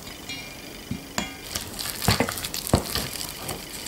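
Plastic spatula stirring thickening flour dough in a stainless steel bowl: faint scraping with scattered soft clicks against the bowl.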